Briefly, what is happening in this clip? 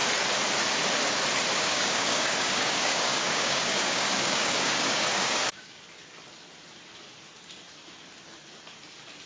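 Heavy downpour of rain hammering a tiled terrace and pouring off an awning edge, a loud, steady hiss.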